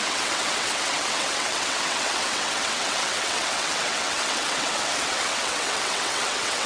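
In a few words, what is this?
waterfall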